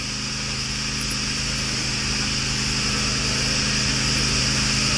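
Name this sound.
hum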